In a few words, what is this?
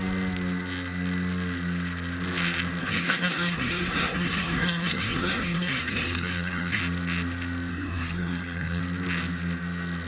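tricopter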